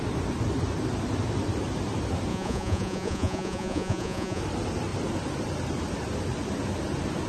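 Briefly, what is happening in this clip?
Water pouring over a small weir and a rocky cascade into a shallow pool, a steady, unbroken rush.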